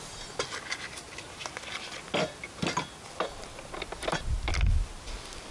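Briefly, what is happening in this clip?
Rustling and scattered clicks and clinks of gear being handled: a backpack being unpacked and a hatchet and a saw with its metal parts lifted out and hung on a wooden stand.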